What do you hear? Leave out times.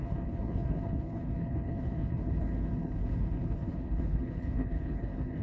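Airbus A321 jet engines at takeoff thrust, heard inside the cabin over the wing: a steady loud rumble with several held whining tones from the engines, during the takeoff roll.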